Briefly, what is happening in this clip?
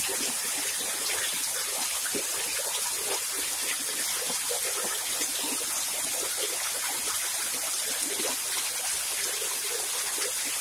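Small waterfall: thin streams of water falling over a rock ledge and splashing into a shallow creek pool, a steady, even splashing that does not change.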